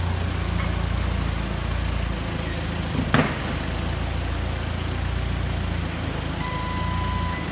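Forklift running with a steady low hum as its big bag clamp lifts a filled bulk bag off a wooden pallet, with a single sharp knock about three and a half seconds in.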